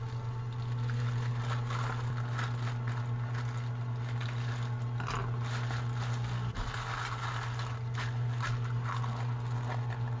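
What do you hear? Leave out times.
Clear plastic wrapping and a plastic mailer bag crinkling and rustling as hands unwrap silicone resin molds, with a few sharp taps along the way. A steady low hum runs underneath throughout.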